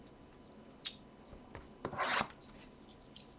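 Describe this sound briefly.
Shrink-wrapped trading card box being unwrapped by hand: a short tap and a brief rustle.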